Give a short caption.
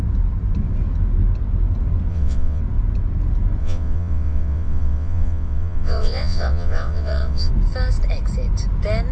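Steady low rumble of engine and tyres heard inside a moving car's cabin.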